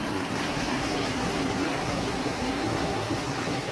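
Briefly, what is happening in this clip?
Fast-flowing floodwater rushing: a steady, even noise of churning water.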